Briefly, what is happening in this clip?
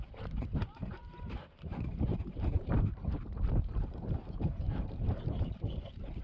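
Rubbing and knocking from a camera worn by a Siberian Husky as she moves: fur and collar brushing the microphone, with irregular thumps from her steps.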